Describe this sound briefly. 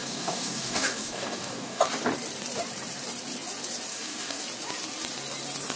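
Thin noodles deep-frying in hot oil in a wok, a steady sizzle, with a few scrapes of a spatula pressing and turning them in the pan.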